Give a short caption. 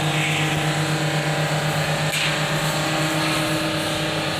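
Steady mechanical hum of machinery running.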